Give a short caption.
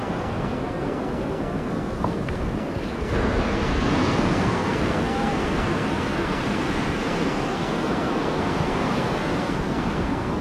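Ocean surf breaking and washing onto a sandy beach, a continuous rush that swells louder at times, with wind rumbling on the microphone.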